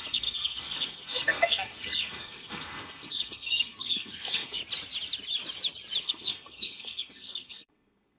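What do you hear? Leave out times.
A crate full of baby chicks peeping, a dense and continuous chorus of rapid high chirps.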